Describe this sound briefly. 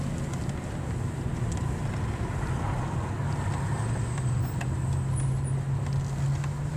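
Car engine running at low revs in slow street traffic.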